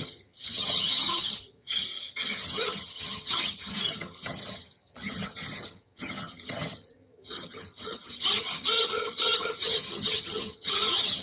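Hobby servo motors in a 3D-printed robotic hand whirring in short, irregular bursts as they drive the fingers open and closed, with a thin steady high whine underneath.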